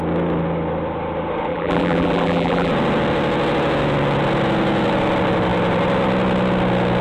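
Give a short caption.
Peterbilt semi-truck's diesel engine through straight pipes, close up from the fuel tank bracket.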